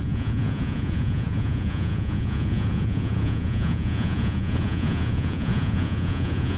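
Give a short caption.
Motorcycle riding at steady road speed: its engine running evenly under a strong rush of wind on the microphone.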